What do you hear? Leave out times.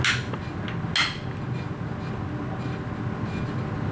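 Handheld ratcheting PP-R pipe cutter clicking as it is squeezed through a heat-fused PP-R pipe-and-fitting joint.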